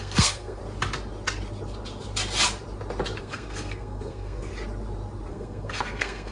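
Scattered light clicks and taps of kitchen things being handled while a lasagna is assembled, over a low steady hum.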